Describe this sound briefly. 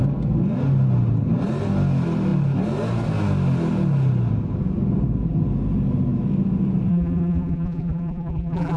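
Cammed 2000 Pontiac Trans Am WS6's LS1 V8, with a Brian Tooley Stage 4 camshaft and longtube headers into a Borla catback exhaust, idling cold.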